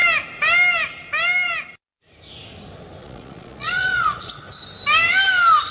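Peacock calling loudly: three short, quick honking calls, a sudden break of silence, then three longer calls about a second and a half apart.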